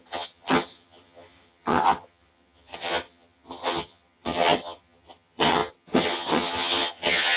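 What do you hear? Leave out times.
Packaging being handled by hand: crinkling and tearing in repeated rushes.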